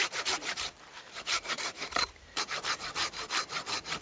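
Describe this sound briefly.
Folding pruning saw cutting through a downed birch log.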